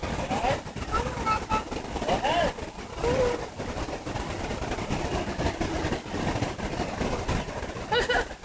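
A toddler's voice: short babbling sounds with wavering pitch, then a brief, louder squeal about eight seconds in.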